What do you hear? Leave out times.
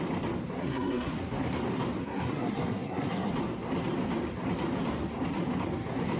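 Freight train of flatcars carrying steel coils and containers passing at speed, its wheels clattering rhythmically over the rail joints ("jedak-jeduk").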